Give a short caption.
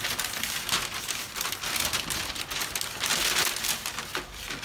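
Large sheets of kit paper, the folded building plan and yellow printed sheets, crinkling and rustling as they are unfolded and handled.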